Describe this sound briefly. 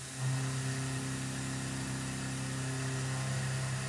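Tormach PCNC 1100 CNC mill beginning a roughing cut in 4140 steel with a 3/8-inch four-flute carbide end mill.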